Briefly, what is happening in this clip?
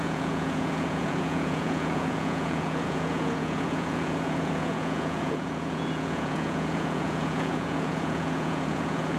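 Fire truck's diesel engine running steadily with a constant low drone.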